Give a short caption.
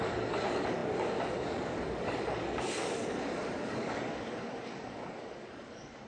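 New York City subway train of R160 cars pulling out of the station and accelerating past.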